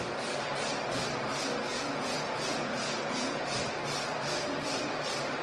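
A trigger spray bottle of Clorox disinfecting cleaner being squeezed rapidly onto shower tile, at about three to four sprays a second. The spraying stops near the end.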